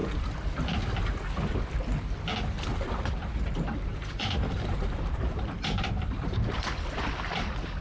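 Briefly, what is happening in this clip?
Sportfishing boat's engine idling, a steady low rumble under wind and water noise.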